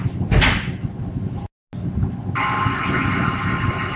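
Rustling and knocking from someone moving right beside the microphone, with one sharp knock about half a second in. Just before halfway the sound cuts out completely for a moment, then comes back as a steady hiss with a thin high whine.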